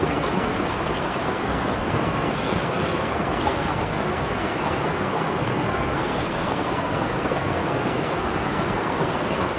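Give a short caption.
Water of a small forest stream rushing over rocks and little cascades, a steady rushing noise.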